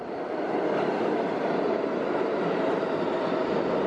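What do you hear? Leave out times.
New York City subway train pulling into an underground station: a loud steady rumble of the cars rolling past the platform.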